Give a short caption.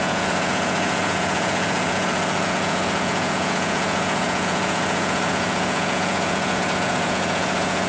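Cummins 6B inline six-cylinder diesel generator set running steadily at governed speed, its alternator putting out 60 Hz (59.9 Hz on the controller). The engine note is loud and unchanging throughout.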